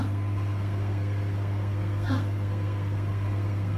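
Microwave oven running: a steady low hum, with a short sound repeated twice, about two seconds apart.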